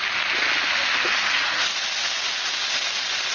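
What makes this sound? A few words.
frying steak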